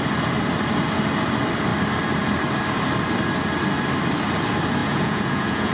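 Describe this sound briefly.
CLAAS Lexion combine harvester running steadily under harvesting load while its header cuts standing grain: an even, unbroken engine and machinery drone.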